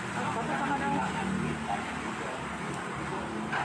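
Indistinct chatter of several people talking over a steady background of street noise, with a short sharp knock near the end.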